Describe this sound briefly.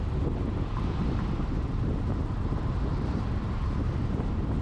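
Steady wind noise buffeting the microphone of a camera riding in a moving car, over the rumble of the car travelling on the road.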